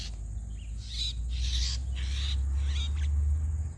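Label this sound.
starling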